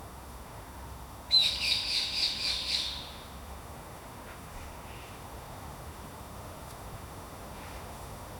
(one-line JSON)
{"title": "Abbey Wood, Belvedere, Greater London, UK - Tanya Boyarkina - Abbey Wood on a snowy day", "date": "2013-01-19 14:45:00", "description": "Snowy ambience in Abbey Wood.", "latitude": "51.49", "longitude": "0.12", "altitude": "46", "timezone": "Europe/London"}